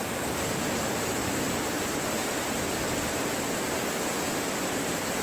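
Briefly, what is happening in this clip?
Steady rain falling.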